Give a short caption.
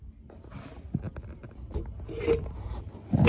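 A few scattered knocks and thumps over a low rumble.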